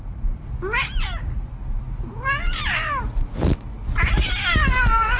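A cat meowing: two short meows about a second and a half apart, then a longer, drawn-out meow that falls in pitch near the end. A few sharp knocks come around the start of the long meow.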